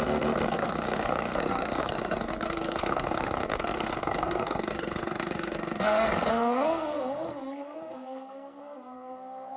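Nitrous-fed Suzuki GS inline-four drag bike engine held at high revs on the starting line. About five and a half seconds in it launches and pulls away down the track. The sound fades as it goes, its pitch stepping up through the gear changes.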